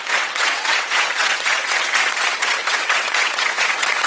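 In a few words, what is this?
applause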